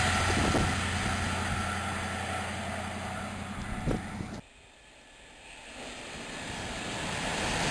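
The rushing noise of a train passing through at speed fades away with a low hum and cuts off abruptly a little past halfway. The rush of the next intercity express approaching at speed then builds steadily, loudest at the end.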